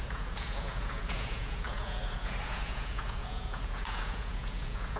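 Celluloid or plastic table tennis ball clicking off paddles and the table in a rally: a handful of sharp, irregularly spaced clicks, the loudest about four seconds in, over a steady low rumble.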